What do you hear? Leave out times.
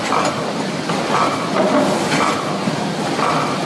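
A multihead weigher on a cookie packaging line is running, with a steady machine noise.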